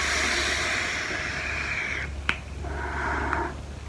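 A person drawing on an e-cigarette: a steady airy hiss of a long pull lasting about two seconds, then a sharp click and a shorter, softer breath.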